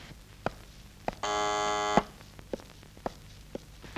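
An electric buzzer sounds once, a steady buzz just under a second long, between a few footsteps about half a second apart.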